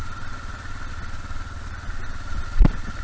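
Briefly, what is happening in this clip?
Red Honda ATV running at low speed over a gravel track, a steady engine rumble with a steady whine above it. Several sharp knocks at scattered moments as the machine jolts over bumps.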